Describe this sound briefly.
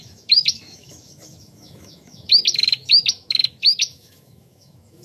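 Female prenjak calling.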